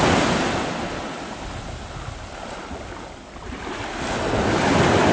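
Waves breaking and washing on the beach: loud at first, ebbing to a low point after about three and a half seconds, then swelling again as the next wave comes in.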